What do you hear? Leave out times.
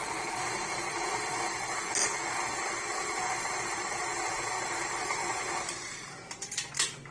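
Tilt-head stand mixer (KitchenAid Classic) running steadily with its flat beater, stirring flour, milk and sour cream into a bread dough.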